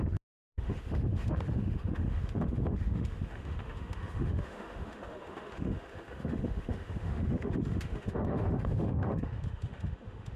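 Wind buffeting the microphone over the clatter and rattle of a mountain bike rolling down a rough trail. There is a short break to silence about half a second in.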